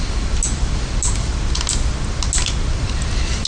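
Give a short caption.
A dozen or so faint, short clicks at irregular intervals, made by computer input while operating the software.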